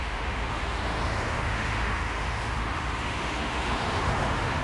Soundscapes > Other
A morning recording of vehicles passing by on the A51, Staffordshire. Zoom F3. Stereo. EM272Z1 Mics.
cars, traffic, road, roadside, passing-by, vehicles